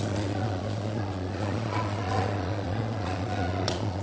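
Indistinct murmur of voices over a steady low hum, with one sharp click just after the start and another near the end.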